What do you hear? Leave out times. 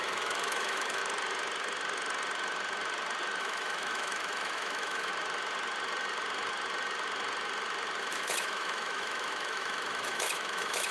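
A steady mechanical hum with a thin high whine fades in.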